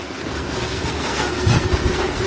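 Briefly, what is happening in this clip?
A steady low droning hum under a haze of wind noise on the microphone.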